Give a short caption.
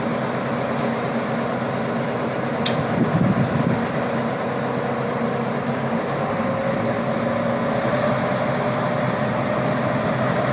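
1957 Gmeinder four-wheel diesel-hydraulic shunting locomotive (ex-DB class 323), its exhaust system newly refitted, running on test.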